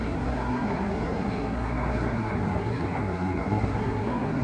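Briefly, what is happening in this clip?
Cars passing on a multi-lane city street: steady traffic noise of engines and tyres, swelling and fading as each vehicle goes by.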